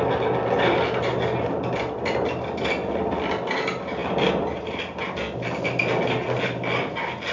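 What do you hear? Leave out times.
Cello bowed into a dense, grainy, scraping sound, with steady low tones running underneath.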